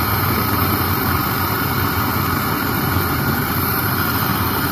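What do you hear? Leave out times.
Blowtorch flame burning with a steady roar.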